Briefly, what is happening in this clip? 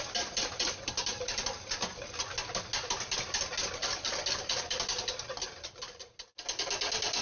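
Wire whisk beating rapidly against a stainless steel bowl, a fast continuous clatter of the wires on the metal as egg yolks, sugar and sweet wine are whisked thick over a water bath for sabayon.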